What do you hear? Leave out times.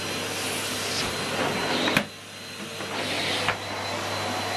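Numatic Henry cylinder vacuum cleaner running steadily, sucking oatmeal off a carpet, with a steady motor hum and a thin whine under the airflow hiss. The hiss drops suddenly several times as the nozzle moves over the floor, and there are a few sharp knocks.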